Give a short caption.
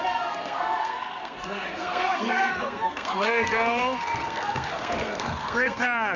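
Basketball game sounds in a school gym: the ball bouncing on the hardwood court in short sharp thuds, mixed with spectators' voices and shouts echoing around the hall.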